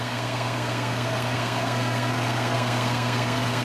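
Steady low machine hum under an even hiss, getting slightly louder, with one sharp click near the end.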